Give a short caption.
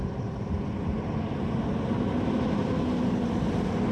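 Fire engine's diesel engine running and building up as the truck pulls off.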